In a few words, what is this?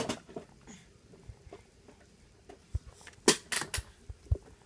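plastic toy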